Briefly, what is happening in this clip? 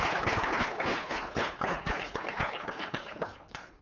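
Audience applauding.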